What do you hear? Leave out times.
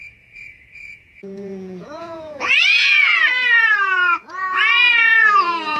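Two cats in a standoff, yowling at each other.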